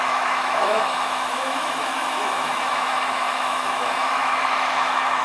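Handheld heat gun blowing a steady stream of hot air, heating the edge of an iPad 2's cracked touch glass to soften the double-sided tape that holds it.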